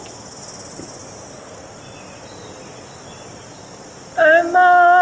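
Steady high insect hum in the open air, then about four and a half seconds in a woman begins a karanga: a long, high, held call that bends up briefly at its start.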